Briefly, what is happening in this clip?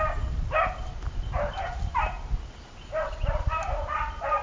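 A pack of beagles baying continuously on a trail, several hounds' voices overlapping in a steady chorus: the hounds are in full cry, running a rabbit.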